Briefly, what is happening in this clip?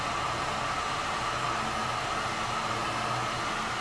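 Electric heat gun running steadily: an even hiss of blown air with a constant whine from its fan motor.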